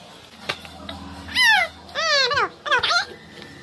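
Baby's high-pitched squeals: three short vocal cries about one and a half seconds in. The first and loudest falls in pitch, the second wavers up and down, and a short one follows near the three-second mark.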